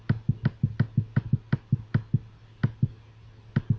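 Computer mouse button clicked rapidly, about three clicks a second with a couple of short pauses, each click setting a point of a lasso selection.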